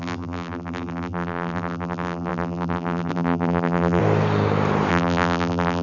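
A heavy diesel vehicle engine running at a steady pitch, growing louder as it approaches and passes close by.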